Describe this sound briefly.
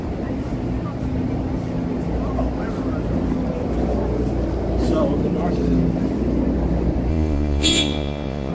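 City avenue traffic: a steady rumble of passing cars and buses.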